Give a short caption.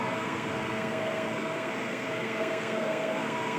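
Steady noise of heavy rain and a waiting train.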